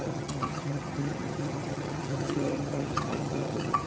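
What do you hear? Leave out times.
A steel spoon scraping and clinking against a steel bowl as soya granules are scraped into a steel kadai, with several short ringing metallic clinks. A steady sizzle of onion and tomato frying in oil runs underneath.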